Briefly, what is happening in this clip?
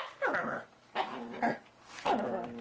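A dog vocalizing back and forth in a 'talking' manner: a quick string of short whining, yowling calls, many sliding down in pitch, starting just after a moment of silence.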